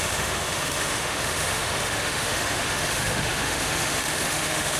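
Farm tractor engine running steadily as the tractor drives through floodwater, with the even rush of water flowing over the road.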